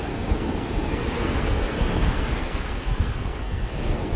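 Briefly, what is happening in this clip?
Surf breaking and washing up a sand beach, with wind buffeting the microphone.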